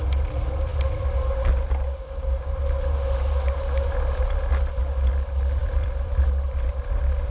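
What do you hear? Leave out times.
Deep wind rumble on a handlebar-mounted action camera while a road bike is ridden, with a steady hum of several tones that slowly drift in pitch and occasional small clicks and knocks from the bike.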